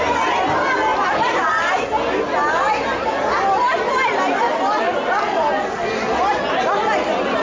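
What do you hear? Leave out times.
Chatter of many spectators talking at once, overlapping voices at a steady level with no single voice standing out.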